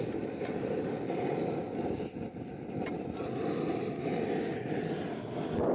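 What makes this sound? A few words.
butane torch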